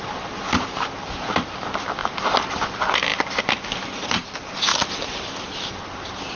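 Small cardboard knife box being opened with gloved hands, its inner tray slid out of the sleeve: a run of sharp clicks and taps of cardboard over about four seconds, followed by a brief soft rustle.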